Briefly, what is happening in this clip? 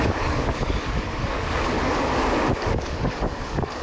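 Wind rushing over the microphone of a camera on a moving mountain bike, with the tyres hissing on wet asphalt and scattered rattles from the bike.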